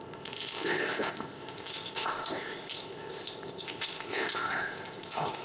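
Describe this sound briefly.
A small dog sniffing and licking soap shavings off a hardwood floor, with many light clicks and taps of claws and mouth on the wood.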